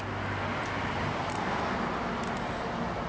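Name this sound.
background noise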